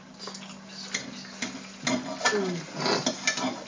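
Cutlery and serving utensils clicking and scraping against plates and serving dishes as food is dished out, with a short murmured voice in the second half.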